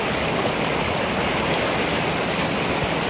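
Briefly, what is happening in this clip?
Rain-swollen creek rushing over shallow riffles, a steady rush of water.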